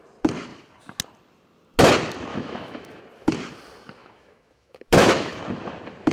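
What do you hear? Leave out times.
Happy Family Fireworks JL2139TS consumer firework cake firing a string of aerial shots: about two dozen sharp bangs at uneven intervals, each trailing off in an echo.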